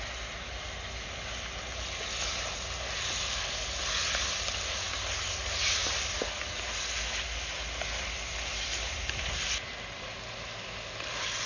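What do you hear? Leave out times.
Raw chicken pieces sizzling in hot oil in a clay pot over a wood fire, turned now and then with a wooden spoon.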